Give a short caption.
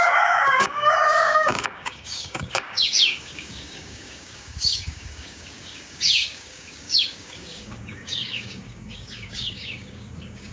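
Knife chopping an onion on a wooden cutting board, a quick run of crisp strokes.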